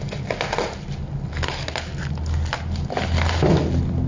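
Plastic packaging wrap on a parcel crinkling faintly as it is handled, cut and pulled open, with a sharp snap or knock about three and a half seconds in.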